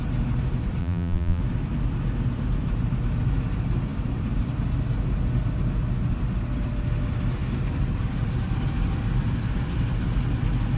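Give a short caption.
Combine harvester running while harvesting, heard from inside the cab as a steady low drone with a faint whine above it.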